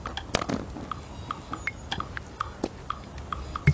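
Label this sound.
vulture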